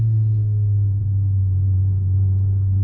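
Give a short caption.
Golf 7R's turbocharged four-cylinder engine under way.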